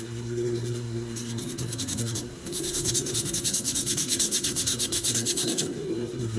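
Marker tip scratching on cardstock in quick, short colouring strokes, faint and busiest from about two and a half to five and a half seconds in.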